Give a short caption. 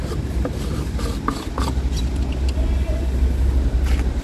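Low, fluttering rumble of wind on the microphone, with a few light clicks from a plastic reservoir cap being handled and screwed on.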